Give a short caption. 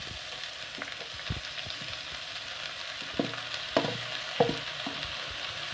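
Chopped amaranth greens hitting hot oil in a pan and sizzling steadily, with a wooden spatula knocking and scraping against the steel bowl and pan several times as the greens are pushed in.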